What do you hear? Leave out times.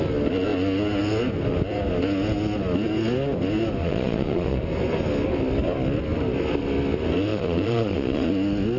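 Dirt bike engine under way, revving up and falling back again and again as the rider opens and closes the throttle and shifts over rough ground. A steady low rumble of wind on the camera runs underneath.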